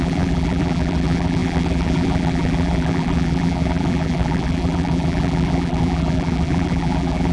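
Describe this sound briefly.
Chevrolet Chevelle SS's V8 idling steadily through its exhaust, with no revving.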